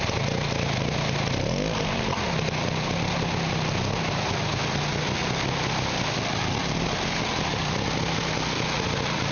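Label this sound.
motorcycle engine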